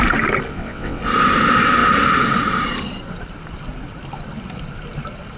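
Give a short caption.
Scuba diver breathing through a regulator underwater, faint.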